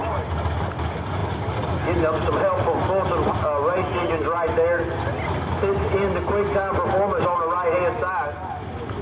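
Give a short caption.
Vintage gasser drag cars' V8 engines revving hard at the starting line.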